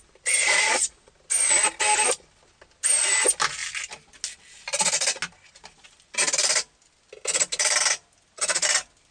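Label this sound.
cordless drill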